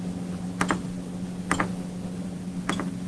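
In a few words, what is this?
push button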